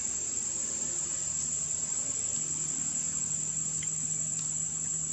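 Steady, high-pitched chorus of insects, crickets or cicadas, singing without a break. A low steady hum joins about two and a half seconds in, and a brief pitched vocal sound comes near the end.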